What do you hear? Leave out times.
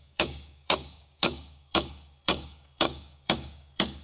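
Construction tool sounds.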